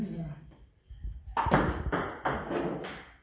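Table tennis serves: a plastic ball struck by a Stiga Bullet racket and bouncing on the table. The sharp clicks start about halfway in and come in quick succession, a few each second.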